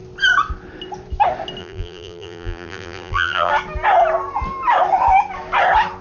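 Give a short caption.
Rabbit hounds giving mouth on a rabbit's trail: two barks early on.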